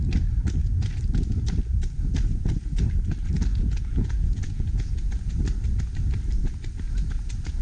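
Running footsteps pounding down a rocky dirt trail in quick, even strides, with wind rumbling on the microphone of a camera carried at running speed.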